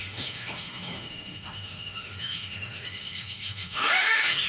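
Caged parrots calling: a high, continuous chirring chatter, with a louder, harsher call about four seconds in.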